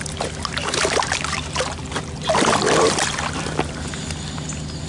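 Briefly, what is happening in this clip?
Hooked carp splashing at the surface as it is drawn into a landing net, with water sloshing around the net.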